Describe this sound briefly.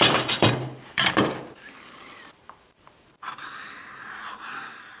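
Hands working MDF panels on a bench: knocks and thuds as boards and tools are picked up and set down, with softer scratching of a pen or compass marking lines on the board.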